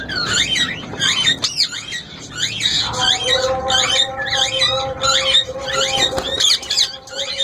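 Parakeets chirping faintly in an aviary: a rapid string of short, high chirps. A faint steady hum joins about two and a half seconds in.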